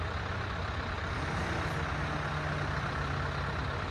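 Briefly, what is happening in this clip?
Scania V8 tractor unit driving slowly past at close range.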